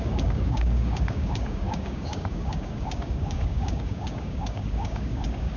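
Skipping rope slapping brick paving with light foot landings, a quick steady rhythm of sharp ticks, over a low rumble of wind on the microphone.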